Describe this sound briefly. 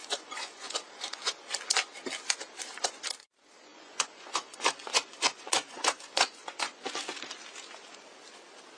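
Glitter slime being squeezed, folded and stretched by hand, making a rapid run of small sticky clicks and crackles.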